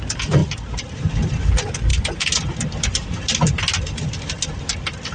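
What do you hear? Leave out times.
Inside a car driving on a wet road in the rain: a low, steady rumble of engine and tyres, with many short taps and clicks scattered throughout.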